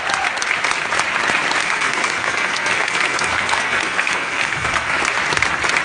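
Audience applauding: many hands clapping steadily in an auditorium.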